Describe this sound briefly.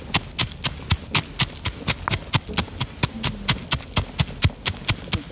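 A metal spoon stirring and clicking against a coconut-shell bowl of chili-garlic sauce, in irregular clicks.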